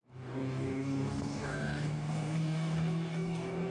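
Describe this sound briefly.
Lamborghini Aventador V12 engines revving and running in a string of short clips.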